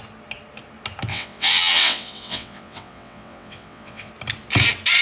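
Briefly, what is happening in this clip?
A screwdriver tightening the screws on the metal lid of a KS0-Pro crypto miner. It comes in about six short bursts of scraping and clicking.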